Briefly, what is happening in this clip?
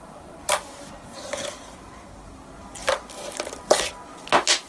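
Soft pink slime being pressed and poked with fingertips: an irregular string of about a dozen sharp pops and wet clicks as trapped air bursts out of the slime.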